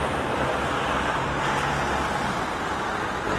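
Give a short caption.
Street traffic noise from passing cars.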